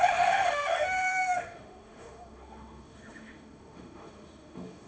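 A rooster crows once: one long, loud call of under two seconds right at the start. Afterward there is only faint background sound.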